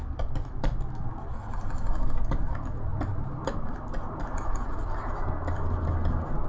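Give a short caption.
Pen stylus scratching across the surface of a Wacom Intuos graphics tablet in long painting strokes.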